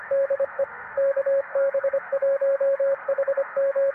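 Morse code (CW) beeping: a single mid-pitched tone keyed in dots and dashes over steady radio band hiss, with a few faint rising whistles in the hiss.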